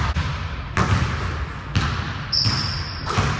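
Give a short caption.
A basketball thudding again and again on a hardwood gym floor, with short high sneaker squeaks, all echoing in a large gym.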